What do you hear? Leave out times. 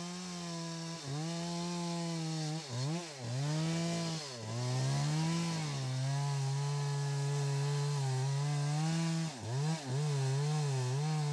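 Stihl two-stroke chainsaw running at high revs while cutting into a large teak trunk.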